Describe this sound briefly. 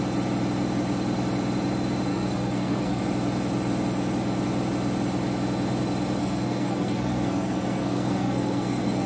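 Candy front-loading washing machine in its final spin, the drum turning at a steady high speed with a loud, even drone.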